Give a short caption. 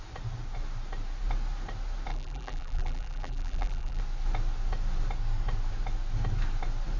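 Car's turn-signal indicator ticking steadily inside the cabin, over the low hum of the engine.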